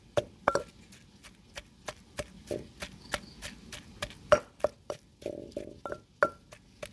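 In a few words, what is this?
mortar and pestle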